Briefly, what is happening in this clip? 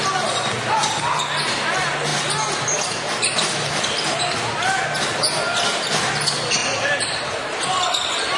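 Game sound from a basketball arena: steady crowd noise and voices, with a basketball being dribbled on the hardwood court.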